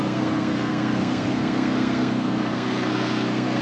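Outboard motor of an inflatable boat running at a steady, unchanging speed, over a hiss of water moving past the hull.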